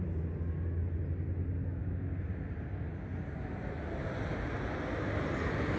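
Road traffic: a steady low rumble of passing vehicles, growing louder in the last couple of seconds as a vehicle comes closer.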